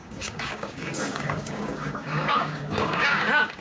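Seven-week-old whippet puppies giving short, high-pitched cries at play, several in quick succession around two and a half seconds in, amid the scuffling of paws and a cardboard box.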